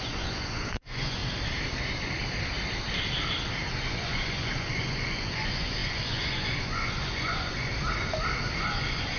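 Steady outdoor ambience at a tropical stream: a constant high insect chirring over an even background hiss, with faint short bird chirps scattered through. The sound cuts out for an instant about a second in.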